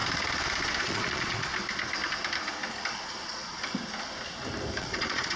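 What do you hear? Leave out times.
Frosted-glass sliding door rattling along its track as it is slid, in two runs of rapid rattling.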